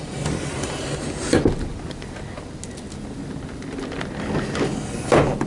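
Craft knife blade drawn along a metal ruler, slicing through the edge of a stack of watercolor paper in light, repeated strokes, with a faint scratching. A couple of sharp clicks come about one and a half seconds in, and another shortly before the end.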